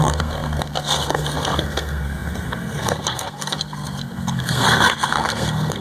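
Glossy catalogue pages turned by hand: repeated short paper rustles and crisp snaps as the sheets are flipped and smoothed down.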